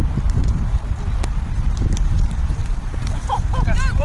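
Wind buffeting the microphone in a low, unsteady rumble, with a few sharp taps and a short voice near the end.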